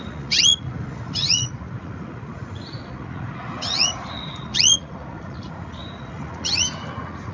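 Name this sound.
canary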